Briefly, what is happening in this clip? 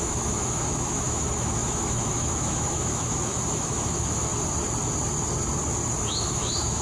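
Steady high-pitched drone of insects such as crickets over a low steady rumble.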